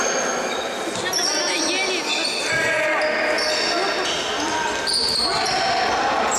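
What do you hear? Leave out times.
Indoor futsal play in a large echoing sports hall: the ball thudding off feet and the floor, and many short, high-pitched squeaks of players' shoes on the court, with players' voices calling out.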